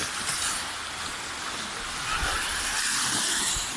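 Gentle surf on the Baltic shore, a steady wash of small waves with low wind rumble on the microphone, and a louder rush of water or wind about three seconds in.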